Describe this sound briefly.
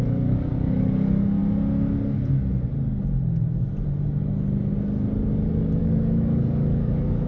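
Car engine and tyre noise heard from inside the cabin while driving, a steady low drone.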